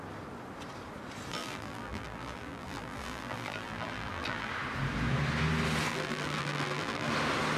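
A few light metallic clicks and clinks of hand tools on engine parts. Then, about four and a half seconds in, a louder steady motor-like running sound sets in, a low hum with a rushing noise over it, and carries on.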